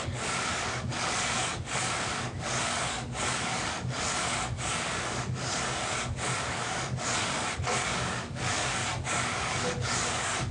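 Cricut EasyPress heat press being slid back and forth over parchment paper on a fabric banner: faint, even rubbing swishes, about two strokes a second, with one small knock about seven and a half seconds in.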